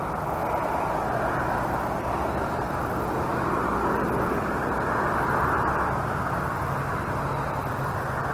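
Steady distant engine drone that swells around the middle and eases off again.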